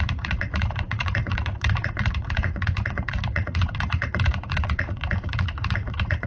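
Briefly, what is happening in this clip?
Fast typing on a Bahm Studio Droplet mechanical keyboard with lubed Cherry MX Black linear switches on Tecsee Vintage stems and Maxkey Ka keycaps: a dense, steady run of keystrokes.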